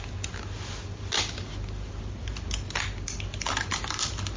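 Plastic wrapping of an L.O.L. Surprise toy ball crinkling and crackling as it is peeled off by hand: scattered clicks, one sharp snap a little over a second in, and a busier run of crackles in the second half.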